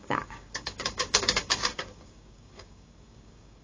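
A quick run of light clicks and rattles, about eight a second for some two seconds, then a single faint click.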